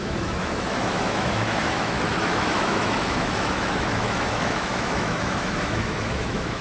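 Steady rush of floodwater churned up around a vehicle driving through a waterlogged street, with rain, heard from inside the vehicle.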